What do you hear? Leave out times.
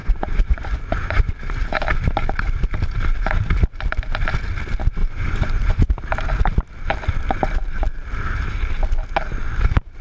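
Canyon Torque FRX downhill mountain bike descending a rough dirt trail at speed: heavy wind rumble on the camera's microphone, tyres on dirt and the bike clattering with many sharp knocks over bumps.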